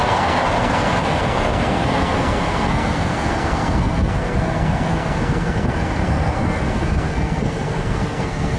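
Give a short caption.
Steady running noise of High Speed Trains at speed: rumble of wheels on rail with a rush of air.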